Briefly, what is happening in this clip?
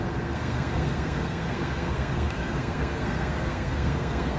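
Steady flight-deck noise of an Embraer jet taxiing: its Rolls-Royce AE3007 turbofans running at taxi power under a constant rush and hum, with a few faint clicks.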